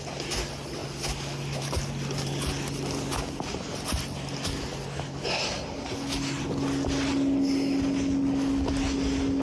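Footsteps on dry fallen leaves and then on a dirt track, as an irregular series of short scuffs and steps. A steady low hum runs underneath and shifts to a higher tone about two-thirds of the way through.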